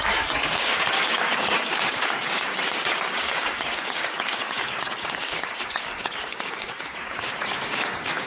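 Audience applauding, the clapping dense at first, then thinning and dying away near the end.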